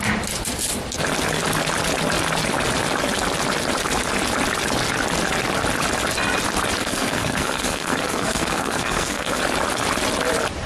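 Goose pieces boiling in a large cast-iron kazan over a fire: a dense, steady crackle of bubbles that starts suddenly about a second in and cuts off about a second before the end.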